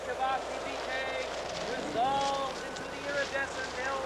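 Several people's voices calling out in short, high whoops and cries that rise and fall and overlap, over a steady hiss.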